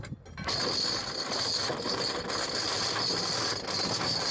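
Anchor chain running out over the ship's windlass as the anchor is let go: a few clanks, then a loud, continuous metallic rattle that cuts off suddenly near the end.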